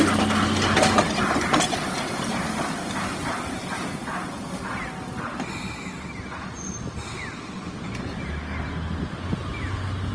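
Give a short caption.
Botchan Ressha, a diesel-powered replica of a small steam locomotive, passing on street tram track.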